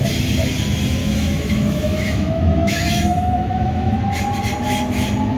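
Sydney Trains Waratah (A set) double-deck electric train pulling away and gathering speed, its traction motors whining in one tone that climbs steadily in pitch over the rumble of the cars. Several short bursts of hiss come over it partway through.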